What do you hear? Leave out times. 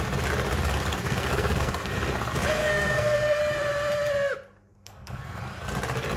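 Old electric hand mixer running, its beaters whisking a thick quark cake batter in a plastic bowl, with a steady motor whine.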